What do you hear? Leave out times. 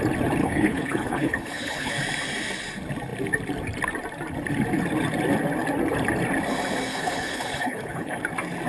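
Scuba regulator breathing heard underwater.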